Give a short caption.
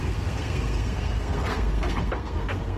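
Hiroshima Electric Railway streetcars rolling over street track and points.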